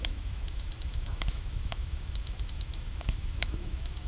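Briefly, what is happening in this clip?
Short runs of quick faint ticks and a few sharper single clicks from an iPhone 11's Taptic Engine vibration motor. These are the stray clicks of a faulty Taptic Engine.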